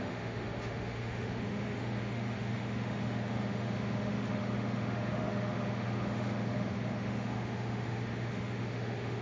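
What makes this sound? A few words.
construction machinery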